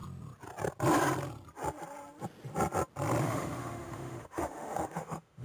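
A lion roaring in a run of about seven short calls with brief breaks between them.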